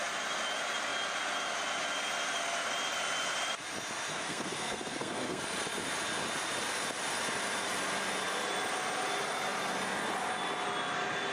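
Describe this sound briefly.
John Deere 8310R and New Holland T7.315 tractors' six-cylinder diesel engines running under ploughing load, with a high steady whine over the engine note.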